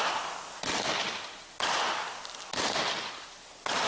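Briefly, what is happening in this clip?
Consumer fireworks finale cake firing.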